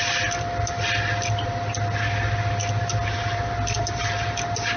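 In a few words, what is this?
spray bottle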